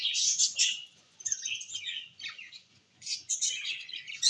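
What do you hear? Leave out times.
Budgerigars chirping in a nest box.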